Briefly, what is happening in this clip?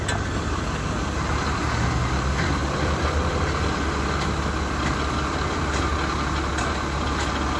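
Flatbed tow truck's engine running steadily while its winch draws a pickup up the tilted bed, with a few light clicks.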